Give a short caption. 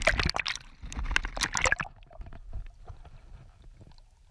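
Sea water sloshing and gurgling against a waterproof camera held at and under the surface: a muffled low rumble with several louder splashing bursts.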